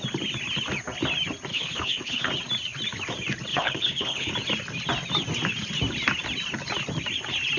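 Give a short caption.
A large flock of Khaki Campbell ducklings peeping all at once: a dense, unbroken chorus of many short, high-pitched peeps overlapping.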